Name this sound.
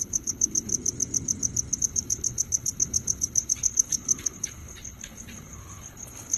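cricket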